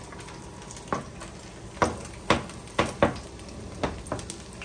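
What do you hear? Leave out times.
Eggs frying in oil in a pan: a steady sizzle with scattered pops and crackles.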